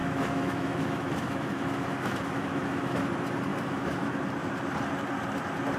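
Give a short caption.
Steady ride noise of a road vehicle travelling at speed, heard from inside.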